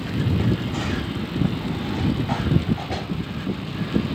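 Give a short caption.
Wind buffeting the microphone of a phone carried on a moving bicycle: a low, uneven rumble.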